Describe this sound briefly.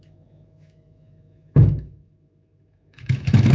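A die-cast toy car is set down on a laminate countertop with one sharp knock.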